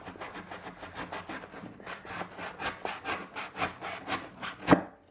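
Spyderco Manix 2 folding knife slitting the packing tape along a cardboard box's edge: quick rasping strokes of the blade, several a second, with one louder stroke near the end before the cutting stops.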